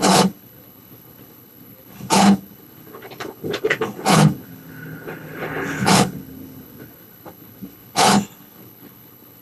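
Stacked wooden segment rings being handled and turned into line: five short knocks of wood on wood, about two seconds apart, with light clicks and soft scraping of the rings sliding over each other between them.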